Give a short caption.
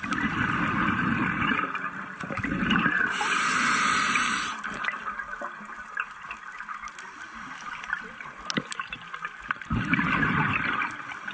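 Scuba diver breathing through a regulator underwater.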